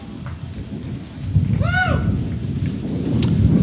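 A single short whoop about two seconds in, rising and then falling in pitch, heard faintly over a low steady rumble. A louder falling whoop begins right at the end.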